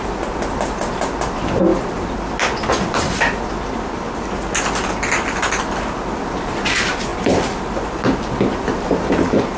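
Scattered light taps, clicks and knocks from cats playing and moving about a room, irregular, with one louder knock about seven seconds in and a quick run of taps shortly after.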